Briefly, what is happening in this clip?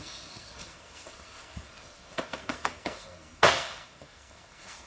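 Open-hand slaps and strikes on a person's body, about a dozen sharp smacks in an irregular series.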